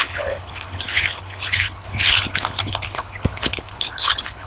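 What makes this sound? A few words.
dry leaves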